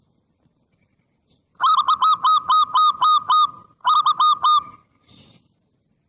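Zebra dove (perkutut bangkok) calling: a fast run of about eight loud, evenly spaced staccato cooing notes, around four a second, starting about one and a half seconds in, then after a short break four more notes.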